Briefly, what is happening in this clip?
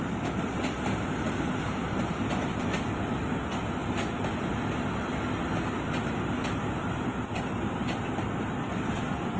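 Passenger train coaches rolling past, their wheels clicking over rail joints at an irregular pace against a steady low rumble.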